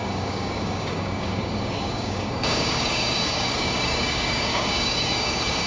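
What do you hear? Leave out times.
Airport ramp noise around a Boeing 747-400 freighter: a steady jet turbine whine over a machinery hum.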